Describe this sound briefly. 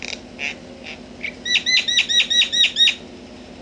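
Common myna calling: a few soft notes.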